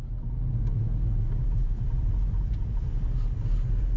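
Steady low rumble of a car driving, engine and road noise heard inside the cabin, fading in at the start.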